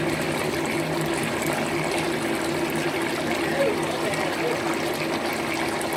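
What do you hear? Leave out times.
Sauce simmering in a pan of chicken wings, bubbling and sizzling steadily, with a steady low hum underneath.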